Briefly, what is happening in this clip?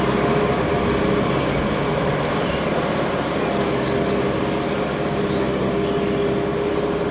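Kubota M6040SU tractor's four-cylinder diesel engine running steadily under load while it pulls a disc plough through wet paddy soil.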